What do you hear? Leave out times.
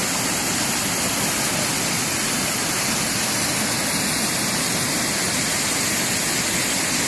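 Floodwater pouring over a reservoir dam's concrete spillway as it overflows: a steady, unbroken rush of falling and churning water.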